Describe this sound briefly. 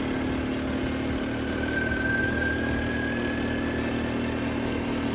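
Engine of a Vento ATV (quad bike) running steadily while it is ridden along a dirt road.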